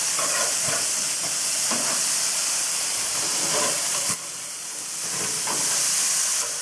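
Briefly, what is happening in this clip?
Steaks sizzling on a Weber Genesis propane grill: a steady hiss, with a few light clicks of metal tongs as the steaks are turned.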